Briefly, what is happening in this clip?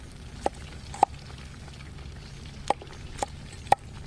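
Cleaver chopping garlic and shallots on a wooden chopping board.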